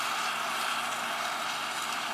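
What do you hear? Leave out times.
CLAAS self-propelled forage harvester chopping maize under load, with its engine, cutter head and blower running as a loud, steady mechanical drone with a high whine. The chopped crop is blown out through the spout into a trailer.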